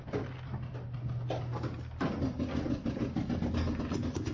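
Paintball markers firing: sharp pops that come thicker from about halfway and turn into a fast run of shots near the end, over a steady low hum.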